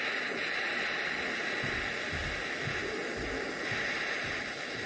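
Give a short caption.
Small gas soldering torch's flame hissing steadily while 1/16 silver solder is melted onto an orthodontic expander, with the hiss swelling and easing slightly as the flame moves.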